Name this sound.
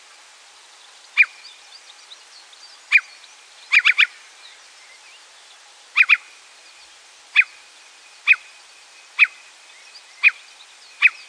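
curlew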